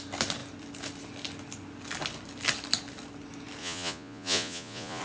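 Clear plastic sheeting crinkling in short, irregular crackles as hands press and smooth it around a resin-covered bowl, over a faint steady hum.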